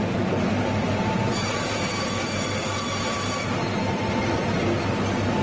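Band sawmill running with steady, loud machinery noise. For about two seconds in the middle, a high, thin whine sounds over it as the blade cuts.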